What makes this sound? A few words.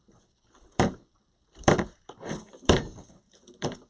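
handling noise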